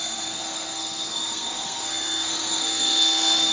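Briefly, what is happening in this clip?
Pressure washer running steadily, its motor and pump giving a steady hum with a high whine over the hiss of the water jet spraying wicker furniture.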